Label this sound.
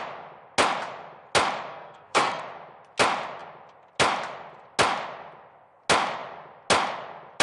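pistol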